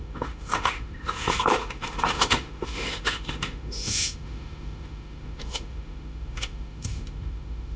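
Paper planner pages and stickers handled by hand: a cluster of crisp crinkles and clicks for about two and a half seconds, a short rustle about three and a half seconds in, then a few faint ticks.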